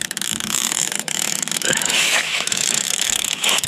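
Red release liner being peeled off the double-sided adhesive tape on the back of an LED light strip: a steady, fine crackling rasp made of many tiny ticks, with a brief let-up partway through.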